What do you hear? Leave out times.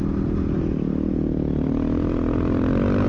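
Snow bike engine revving up and down under load while riding through deep powder, its pitch rising and falling repeatedly.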